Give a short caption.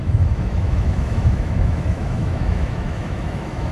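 Jet airliner noise on an airport apron: a steady, heavy low rumble that swells and eases, with a faint steady whine above it.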